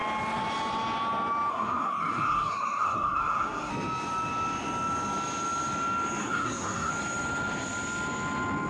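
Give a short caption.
de Havilland Vampire's Goblin turbojet running at taxi power: a steady jet roar with a high whine on top.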